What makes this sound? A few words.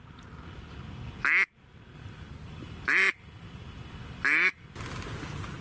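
duck call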